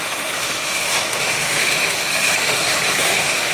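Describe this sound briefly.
Melted beeswax gushing from the 3/4-inch valve of a steam wax melter and splashing into a plastic tub, steadily and slowly growing louder, with the accumulated steam escaping along with the wax.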